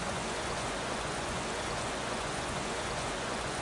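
Steady rushing of hot-spring water, an even, unbroken hiss.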